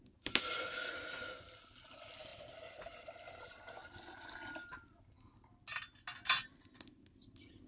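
Water poured into a vessel, starting suddenly and running for about four seconds, then a few sharp clinks of kitchenware near the end.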